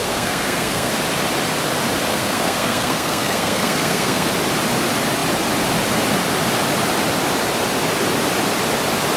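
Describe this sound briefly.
A rocky mountain stream rushing through white-water rapids: a steady, unbroken sound of running water.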